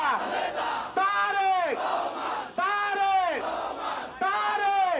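Crowd chanting political slogans: one man's voice shouts a short slogan about every second and a half, four times, each call falling in pitch at its end, with the crowd's shouting filling the gaps between calls.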